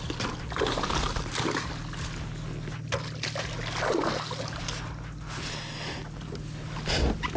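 A hooked tarpon thrashing at the surface beside a small boat, the water sloshing with a run of sharp splashes, the loudest about three and a half seconds in and again near the end.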